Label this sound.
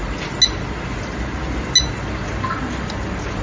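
touchscreen beep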